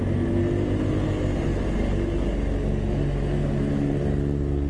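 Motorstar Easyride 150N scooter's 150cc engine running steadily under throttle on an uphill climb, its note shifting slightly about three and four seconds in.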